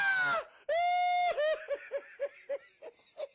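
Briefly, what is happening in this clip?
Human laughter.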